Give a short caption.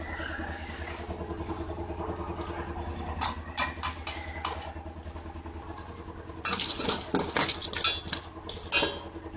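Metal kitchen utensils clinking.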